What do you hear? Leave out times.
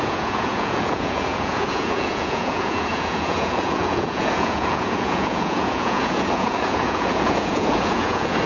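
Freight train rolling past close by, its boxcars, tank cars and gondolas clattering with a steady clickety-clack of wheels over rail joints.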